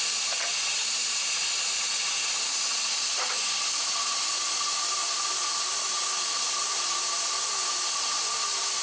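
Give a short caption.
WM1061A round-bale wrapper running, turning a rice-straw bale as stretch film wraps around it: a loud, steady mechanical whine and hiss, with a lower tone that wavers up and down as the bale turns.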